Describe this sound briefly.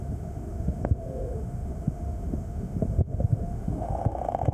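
Low rumbling water noise picked up by a camera held underwater in a shrimp pond.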